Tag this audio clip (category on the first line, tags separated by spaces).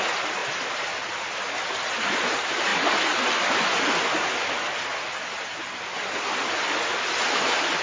Soundscapes > Nature
Beach Waves Ocean Sea